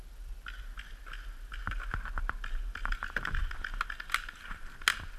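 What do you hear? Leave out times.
Paintball markers firing during a game: irregular rapid pops and cracks.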